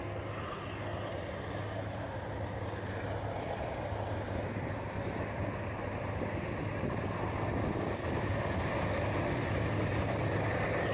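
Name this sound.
passenger train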